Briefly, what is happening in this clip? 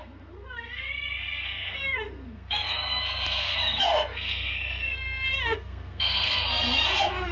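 Domestic cats caterwauling at each other.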